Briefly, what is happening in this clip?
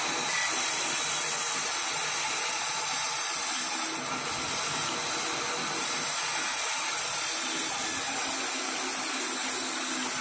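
Large vertical band saw, driven by a flat belt from an old stationary diesel engine, cutting through a log: a loud, steady whirring hiss of blade and drive.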